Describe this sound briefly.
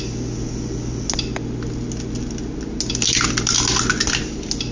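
Eggs being cracked into a hot non-stick frying pan.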